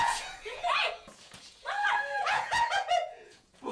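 People laughing and exclaiming in a small tiled bathroom, in several loud bursts with short gaps, along with a few short knocks.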